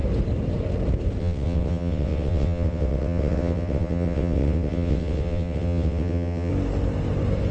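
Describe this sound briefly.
Motorcycle engine running while riding at road speed, under a heavy, steady rumble of wind and road noise.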